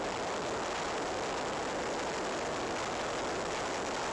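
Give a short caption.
Motorcycle riding at road speed: a loud, steady drone of engine and wind rushing over the microphone, without change.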